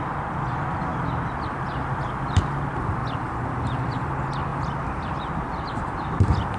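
A football being kicked, with sharp thuds about two and a half seconds in and twice close together near the end, the last two loudest. Behind them are a steady outdoor background noise and many short, high bird chirps.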